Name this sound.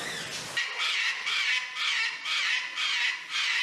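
cockatoo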